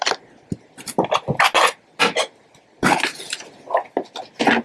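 Cardboard shipping box being handled and its flaps opened: a run of short, irregular scrapes and rustles.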